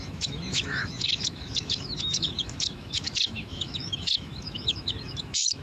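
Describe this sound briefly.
Brown prinias at the nest: a steady stream of short, high chirps.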